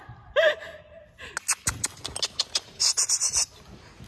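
Two loose horses moving around an indoor sand arena. There is a short pitched sound about half a second in, then a quick run of sharp clicks and knocks for about two seconds, with a breathy hiss near the end.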